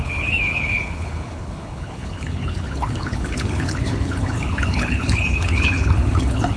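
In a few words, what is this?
stream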